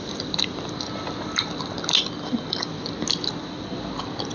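A person chewing and biting food close to the microphone, with a handful of short, crunchy clicks, the loudest about two seconds in.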